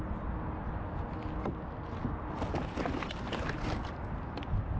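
Dry, dead oak wood cracking and snapping: one sharp crack, then a quick run of snaps about two and a half to four and a half seconds in. Under it runs a steady low engine hum.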